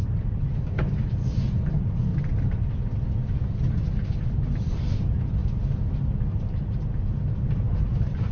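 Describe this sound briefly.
Passenger train running along the line, heard from inside the carriage: a steady low running rumble, with scattered clicks and knocks from the wheels and running gear.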